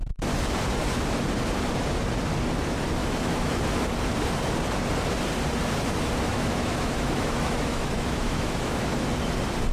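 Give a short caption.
Hurricane-force wind and driving rain.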